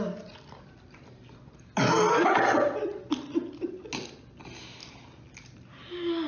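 A person coughs loudly and harshly about two seconds in, trailing into a short throat-clearing: a cough from the burn of the very spicy wing sauce.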